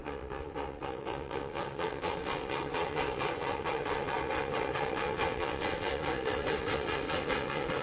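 Narrow-gauge steam locomotive working hard up a grade: a fast, even beat of exhaust chuffs that grows louder as the train comes closer.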